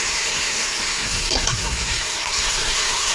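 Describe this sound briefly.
Water running from a sink tap into a glass sauce jar as it is rinsed out, over a low steady hum.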